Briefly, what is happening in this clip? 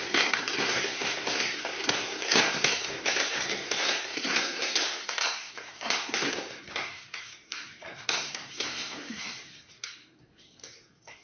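A folded paper instruction leaflet being unfolded and handled.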